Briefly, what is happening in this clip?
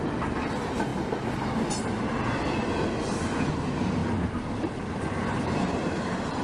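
CSX freight locomotive's multi-chime air horn sounding for a grade crossing.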